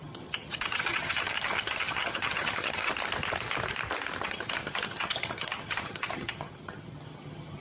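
Audience applauding. It starts about half a second in and thins to a few last claps near the end.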